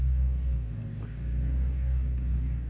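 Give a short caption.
Steady low rumble of driving heard from inside a pickup's cab on a gravel road.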